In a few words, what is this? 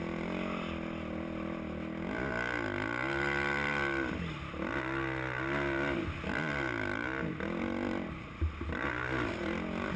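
dirt bike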